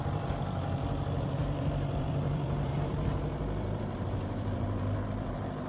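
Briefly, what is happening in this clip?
Kubota MU5501's four-cylinder diesel engine running steadily under load while the tractor works the field with a rear-mounted rotary tiller.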